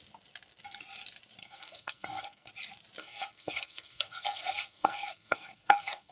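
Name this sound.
cooking sizzle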